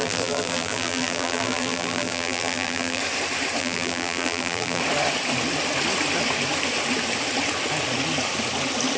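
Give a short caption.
Shallow stream water rushing steadily, with swishing and splashing as legs wade through it.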